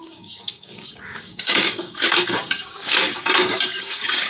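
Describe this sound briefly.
Cast-iron hand pump being worked by its handle while chicken pieces are washed in a steel bowl under the spout.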